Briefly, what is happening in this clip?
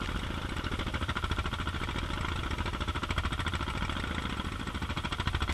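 A small traditional boat's engine running steadily under way, with waves and spray splashing against the hull in a rough sea.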